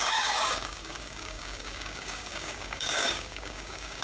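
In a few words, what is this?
stirring pot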